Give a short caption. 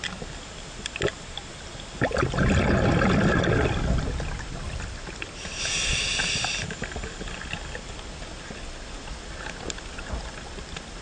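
Scuba diver breathing through a regulator underwater.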